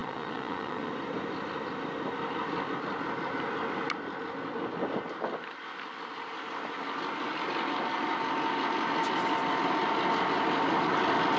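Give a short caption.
Four Clyde-built EMD 49 class diesel-electric locomotives hauling a grain train.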